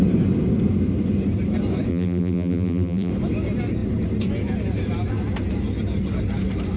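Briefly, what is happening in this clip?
Jet airliner's engines in reverse thrust during the landing roll, heard from inside the cabin.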